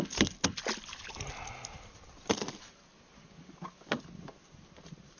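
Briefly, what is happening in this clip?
Handling knocks and clatter in an inflatable boat.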